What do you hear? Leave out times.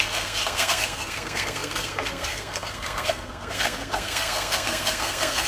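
Pork adobo sauce boiling hard in a pot, a dense bubbling and sizzling.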